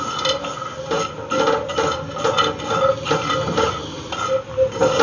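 Wooden spatula stirring and scraping chopped cashews and almonds around a non-stick kadhai in a little ghee, with irregular light scrapes and knocks and a sharp knock right at the start. A faint steady hum runs underneath.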